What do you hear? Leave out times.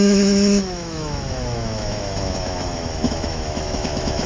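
Yamaha YZ125's single-cylinder two-stroke engine under hard riding, its pitch climbing and dropping repeatedly as the throttle is opened and eased off.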